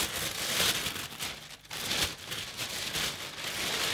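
Tissue paper being unfolded and handled, crinkling and rustling, with a short lull a little under two seconds in.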